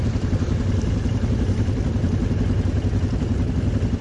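ATV (quad) engine idling close by, a steady low, evenly pulsing run.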